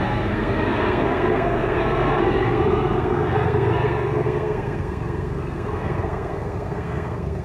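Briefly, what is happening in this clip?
Eurocopter EC135P2+ twin-turbine helicopter flying past overhead.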